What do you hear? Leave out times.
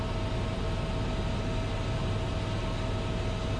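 Helicopter turbine and rotor running steadily, a deep constant rumble with a steady high whine over it.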